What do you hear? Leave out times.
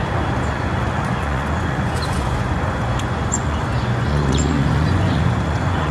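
A few brief, high chirps from small birds, most likely the feeding sparrows, over a steady low outdoor rumble.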